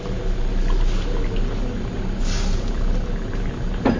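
Chicken and coconut-milk curry, thinned with water, simmering in a wok with a soft steady bubbling. A brief hiss comes about two and a half seconds in, and a short knock comes near the end.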